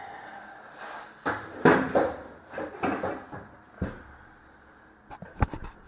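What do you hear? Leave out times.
Handling knocks and bumps as things are moved about close to the microphone.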